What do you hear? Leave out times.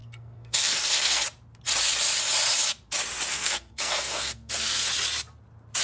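Compressed-air blow gun blasting dust and debris off a small engine's cylinder head and cooling fins. It comes in a quick series of about seventeen short hissing bursts.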